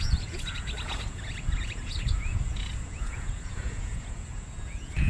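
Small birds chirping and twittering over a low rumble. About four and a half seconds in, the background turns louder, and a sudden sharp sound comes near the end.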